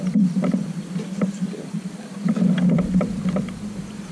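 A canoe being paddled: a run of sharp knocks and splashes from paddle strokes, over steady water noise.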